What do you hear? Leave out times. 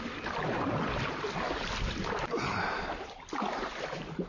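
Kayak moving through swift river current: water rushing and splashing around the hull, with paddle strokes.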